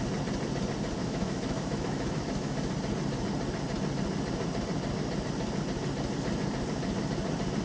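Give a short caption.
Steam engine of the steam launch Consuta running steadily while the boat is under way.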